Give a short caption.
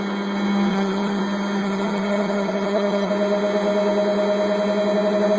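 MakerBot Replicator 5th generation 3D printer's motors running as it moves its build plate and extruder into position before printing.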